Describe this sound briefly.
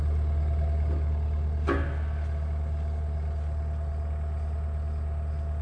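An engine idling steadily: a constant low hum close by.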